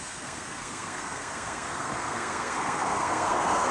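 Rushing road-traffic noise that swells steadily louder, as of a vehicle drawing near.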